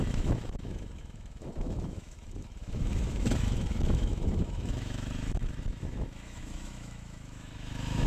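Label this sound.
dirt bike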